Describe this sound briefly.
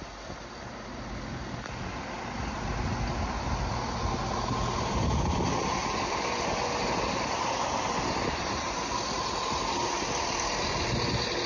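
Diesel train engine running steadily, with a low hum and a few short knocks.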